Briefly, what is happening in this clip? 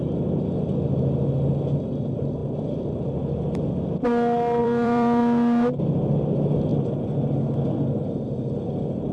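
Semi truck's engine and road noise running steadily.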